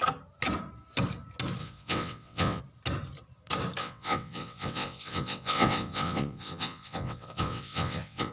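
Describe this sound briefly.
A steel screwdriver scraping and clicking rapidly against a fridge freezer's aluminium evaporator plate, cleaning off leftover residue around the spot where it was pierced.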